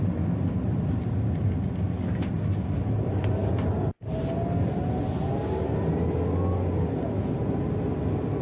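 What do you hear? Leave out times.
Car engine and road noise heard from inside a moving car, a steady low rumble.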